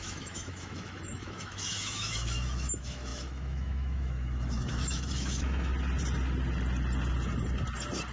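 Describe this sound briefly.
Small crawler bulldozer's diesel engine running steadily as it pushes dirt and rock.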